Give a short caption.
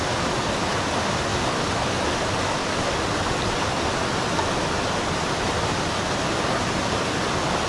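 Steady rush of a flowing river, an even noise that does not change.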